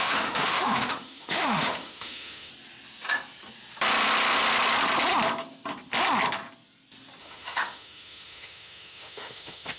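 Impact wrench run in several bursts on suspension bolts, the longest about a second and a half starting about three and a half seconds in, with a few sharp metal clinks between bursts.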